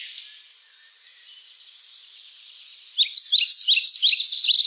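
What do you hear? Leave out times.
A bird singing.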